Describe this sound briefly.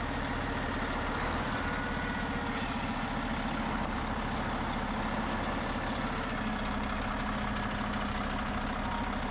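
Diesel engine of a 2021 International LoneStar truck tractor idling steadily.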